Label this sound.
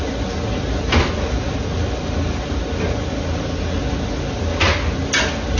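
cupboard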